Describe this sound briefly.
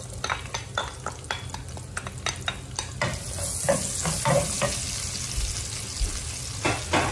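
Chopped red onion frying in hot bacon grease in a wok.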